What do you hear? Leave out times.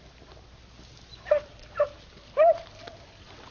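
A pack of beagles baying on a scent line. A few separate bays open it.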